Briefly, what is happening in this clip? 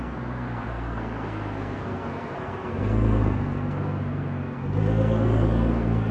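Cars driving past one after another in street traffic, each engine note swelling and fading.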